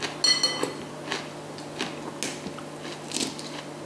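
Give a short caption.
Metal cutlery clinking and scraping against a bowl.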